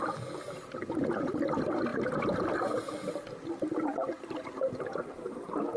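Water bubbling and gurgling around a camera that is under water during a dive, an irregular churning sound.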